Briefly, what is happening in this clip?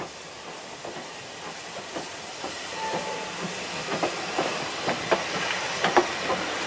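BR Standard Class 2MT 2-6-0 steam locomotive running light past, with no train behind it. It grows louder as it draws near, its wheels and motion clanking and knocking over a steady hiss of steam.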